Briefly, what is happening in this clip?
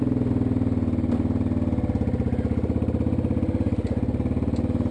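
2005 DS650X quad's single-cylinder four-stroke engine running steadily while the quad is ridden at low speed, its pitch rising and falling a little with the throttle.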